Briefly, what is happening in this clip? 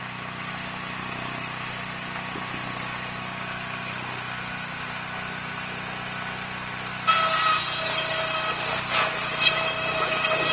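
Small gasoline engine running steadily, driving the saw blades of a bamboo-halving machine.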